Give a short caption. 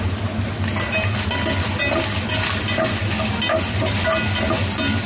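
Minced pork and mushrooms frying in a pan over a steady low hum.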